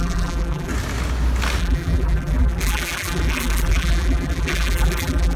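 Press photographers' camera shutters clicking in quick bursts of several clicks at a time, over a low steady hum.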